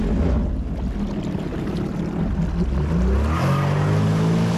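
Sea-Doo jet ski's Rotax engine revving up as the craft takes off, its note climbing about three seconds in and then holding steady at speed, with the hiss of jet wash and spray.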